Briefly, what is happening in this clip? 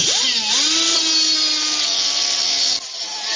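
Pneumatic cut-off tool with a small abrasive disc, cutting the exhaust clamp bolt.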